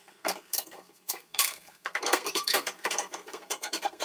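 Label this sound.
metal parts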